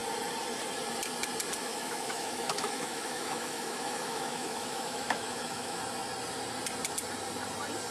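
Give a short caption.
Steady hissing of a street-food noodle cart's boiling water pot and the stove under it, with scattered light clicks of utensils.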